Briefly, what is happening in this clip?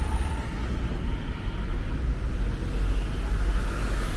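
A motor vehicle passing close by on a city street: a steady low rumble with a faint whine above it.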